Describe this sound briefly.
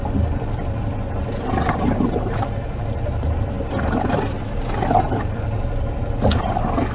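Steady low rumble aboard a small rigid inflatable boat at sea, with a few sharp clicks and knocks.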